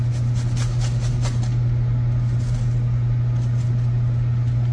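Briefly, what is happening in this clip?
Garlic rasped on a flat metal hand grater.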